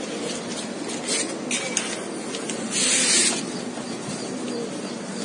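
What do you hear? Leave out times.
Plastic garden mesh netting being handled and pulled off a vegetable bed: rustling and scraping, with a few sharp knocks.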